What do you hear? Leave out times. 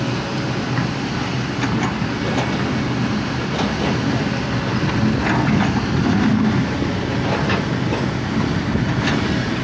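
Kobelco SK200-10 hydraulic excavator working: its diesel engine runs steadily under load.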